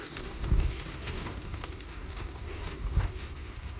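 Bicycle rolling along a leaf-covered dirt trail: a steady low rumble from the tyres and the bike jolting over bumps, with a couple of heavier thumps and scattered light ticks and crackles.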